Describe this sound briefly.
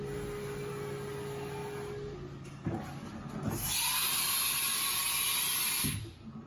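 Haas VF-4 CNC vertical machining center running, its axes moving with a steady hum and whine.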